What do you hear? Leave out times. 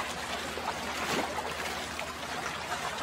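Lake water trickling gently, a steady even wash with no single events standing out.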